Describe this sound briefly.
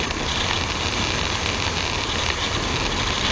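Loud, steady rush of freefall wind on the camera microphone, strongest in the low end.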